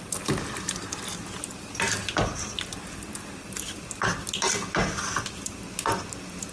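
Wooden spatula stirring pork pieces in soy sauce and water in a stainless steel pot, knocking and scraping against the pan in scattered strokes, about half a dozen.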